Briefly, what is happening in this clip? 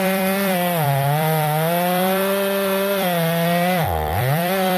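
Stihl 023 two-stroke chainsaw cutting into the base of a standing tree.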